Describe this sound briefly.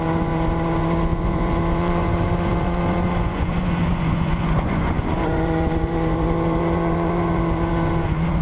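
Sport motorcycle engine running at speed on a winding road.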